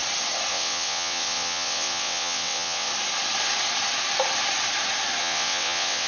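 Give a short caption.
Cubes of pork searing in a very hot stainless steel pan, frying with a steady, loud sizzle. A few light clicks of a fork turning the meat against the pan come through.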